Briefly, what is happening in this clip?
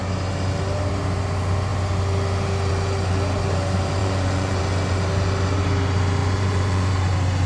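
Komatsu D61PX-24 crawler dozer's diesel engine running steadily under load, with its steel tracks and hydraulics making wavering whining tones as it moves and turns.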